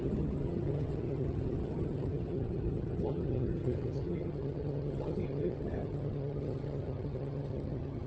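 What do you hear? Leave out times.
Cabin sound of a New Flyer XD40 city bus with a Cummins L9 diesel and Allison automatic transmission.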